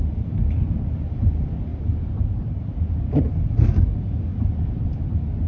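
Steady low road and engine rumble heard from inside the cabin of a moving car.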